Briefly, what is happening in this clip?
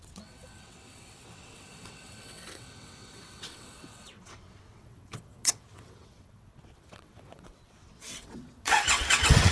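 A few small clicks at the ignition.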